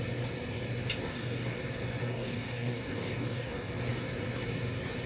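Steady low machine hum with a fainter higher tone held under it, and a light click about a second in.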